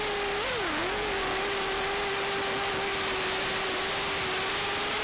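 Electric motor and propeller of an FPV aircraft whining at a steady pitch over a loud hiss. About half a second in, the pitch briefly rises, dips and settles back, as the throttle shifts.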